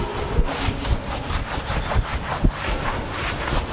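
Chalkboard duster being rubbed over a blackboard to wipe off chalk, in quick back-and-forth strokes that give a steady scratchy rhythm.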